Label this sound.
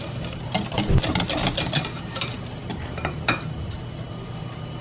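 whisk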